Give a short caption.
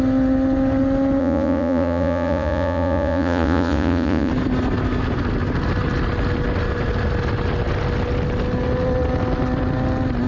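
2014 Kawasaki ZX-10R's inline four-cylinder engine pulling hard on track, its note climbing slowly.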